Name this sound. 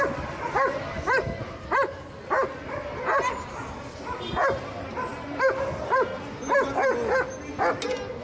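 dog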